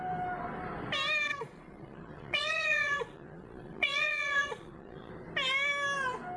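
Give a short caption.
Orange-and-white domestic cat meowing over and over.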